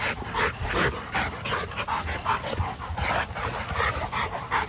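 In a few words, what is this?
dog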